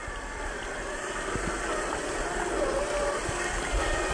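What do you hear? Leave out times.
Radio-controlled rock crawler's 550 21-turn electric motor and gearbox whining, the pitch wavering with the throttle, over the rush of creek water.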